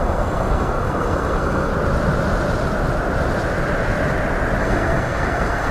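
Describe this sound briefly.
A steady rushing noise.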